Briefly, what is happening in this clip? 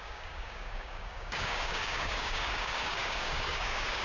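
Shallow mountain stream running over rocks, a steady rushing of water.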